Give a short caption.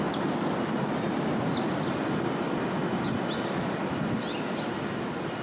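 Scattered short, high bird chirps, about nine in all, over a steady low rumble of city background noise.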